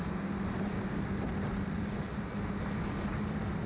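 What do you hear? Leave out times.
Snowmobile engine running steadily under way.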